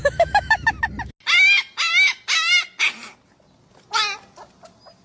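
About eight quick rising yelps in the first second or so, then a husky puppy howling: four short wavering howls one after another and one more about a second later.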